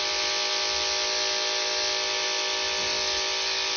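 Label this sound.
dog clippers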